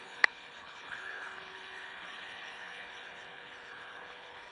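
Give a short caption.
Align T-Rex 450 Pro electric RC helicopter flying overhead.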